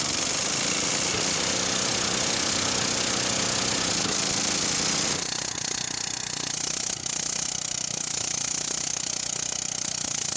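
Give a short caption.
Engine-driven rice threshing machine running steadily while bundles of rice stalks are fed into its drum, a rushing, hissing noise of straw and grain over the engine's hum.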